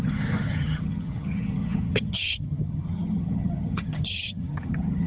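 A phone camera's shutter sound going off three times, short sharp clicks about two seconds apart, over a steady low hum.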